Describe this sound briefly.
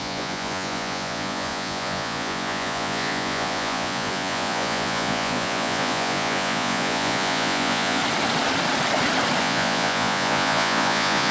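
Shallow woodland stream rushing over a small waterfall, a steady even rush.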